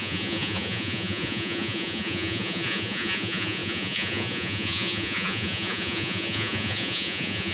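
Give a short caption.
Pot of pork bones and water boiling.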